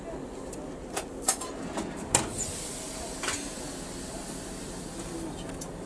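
Russian Railways passenger train rolling slowly to a halt at the platform: a steady low rumble with a few sharp clanks and clicks from the carriages.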